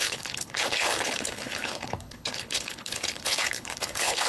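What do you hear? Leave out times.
Wrappers of 2023 Panini Illusions football card packs being torn open and crinkled by hand, in irregular bursts with a couple of short pauses.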